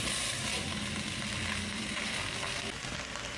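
Diced nopales poured into a hot, dry glass pot: a sizzle that starts suddenly as they land and carries on steadily, with a brief patter of pieces dropping in at first.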